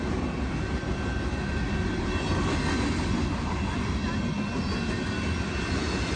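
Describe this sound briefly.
Freight train of tank cars, hoppers and boxcars rolling past: a steady rumble and clatter of steel wheels on the rails, with a faint steady high-pitched squeal running over it.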